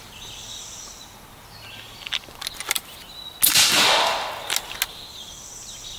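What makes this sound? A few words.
air rifle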